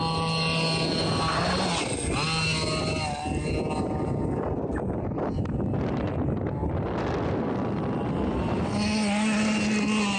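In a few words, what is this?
RC car engine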